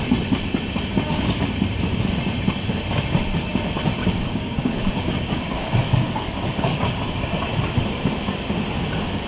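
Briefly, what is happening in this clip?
Deccan Queen express train running at speed, heard from its open coach door: a steady rumble of wheels on rails with clickety-clack and sharp clatters over rail joints and points.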